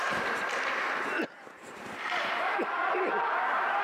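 Ice hockey rink ambience: crowd voices and skates on the ice, with sharp knocks of stick and puck. One loud knock comes about one and a half seconds in, after which the noise drops suddenly and then builds back up.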